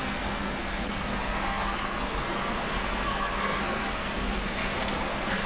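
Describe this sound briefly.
Train on the station tracks.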